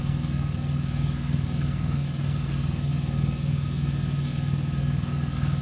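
Semi truck's diesel engine idling, heard from inside the cab: a steady low hum with a regular throb.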